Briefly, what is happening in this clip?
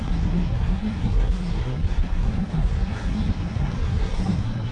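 City bus in motion, a steady low rumble of engine and road noise heard from inside, with a few faint clicks or rattles.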